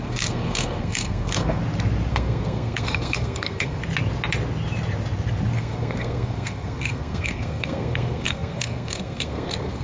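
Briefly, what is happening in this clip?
Micrometer's ratchet thimble clicking in short irregular runs as it is turned down onto a valve follower (bucket tappet) to measure its thickness.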